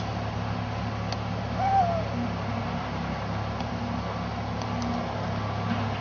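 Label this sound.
lynx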